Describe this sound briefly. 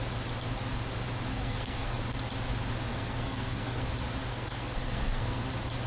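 Computer mouse clicking about a dozen times at irregular intervals while menus and a filter dialog are worked through, over a steady low electrical hum from the recording.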